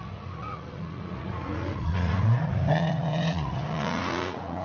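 A vehicle doing donuts: its engine revs up about two seconds in and keeps climbing while the tyres screech as they spin.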